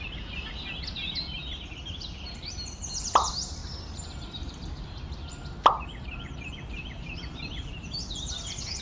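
Birds chirping in many quick rising and falling notes over a steady low rumble. Two short plops with a fast-falling pitch come about three and five and a half seconds in, and they are the loudest sounds.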